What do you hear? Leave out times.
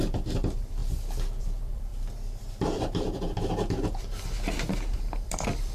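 Irregular clicks and taps of typing on a computer keyboard, in short runs, over a steady low hum.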